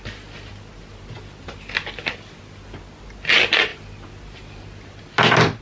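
A hairbrush swept through the hair of a wig on a mannequin head: two short brushing strokes about two seconds apart, over faint handling rustles.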